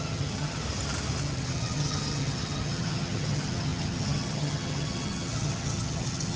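Steady rumble of city street traffic, a little stronger through the middle.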